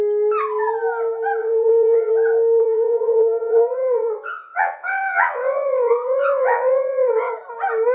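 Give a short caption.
Alaskan Malamute howling.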